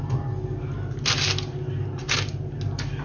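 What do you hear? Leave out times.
Metal kitchen tongs clicking and scraping as chicken pieces are turned in a roasting pan lined with baking paper: a few short clicks and rustles.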